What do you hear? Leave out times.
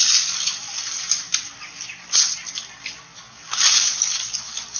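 Leaves and branches rustling in uneven bursts as a macaque moves through the tree.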